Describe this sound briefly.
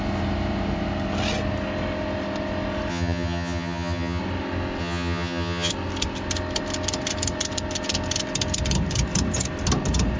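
Ratchet tie-down strap being cranked tight.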